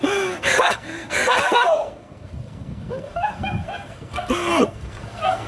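Excited whoops, yells and laughter from a few people, in loud outbursts with a lull in between.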